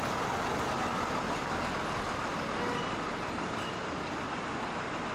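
Steady road traffic noise on a city street, vehicles driving past; it cuts off suddenly at the end.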